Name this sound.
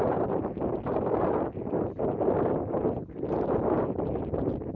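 wind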